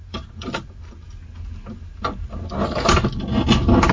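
Fuel pump hanger assembly being handled and fitted into the fuel tank opening: scattered plastic and metal clicks and rattles, thicker in the second half, with a heavy thump near the end.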